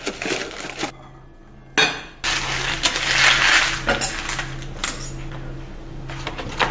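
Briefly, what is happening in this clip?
Kitchen preparation sounds: irregular rustling with clinks and knocks of utensils and dishes.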